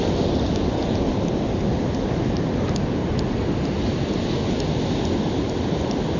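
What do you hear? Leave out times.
Steady wind noise on the microphone mixed with the rush of breaking surf, swelling a little now and then as waves break.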